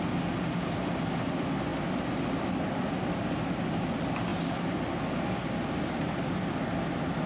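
Steady drone of a fire engine running its pump, under the even hiss of a hose line spraying water onto a burnt-out pickup truck.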